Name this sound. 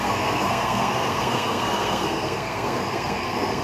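food chopper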